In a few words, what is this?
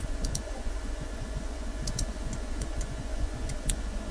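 mouse and keyboard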